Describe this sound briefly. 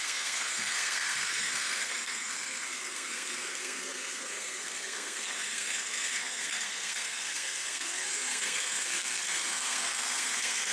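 Battery-powered Plarail toy train running on plastic track.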